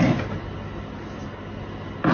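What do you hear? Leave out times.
A few knocks and scrapes of kitchen utensils: a chef's knife on a plastic chopping board and a wooden spoon in a saucepan of sauce.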